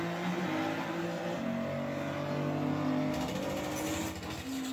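Film soundtrack of a car chase, car engines revving with changing pitch, played through a home-theatre speaker system and heard in the room.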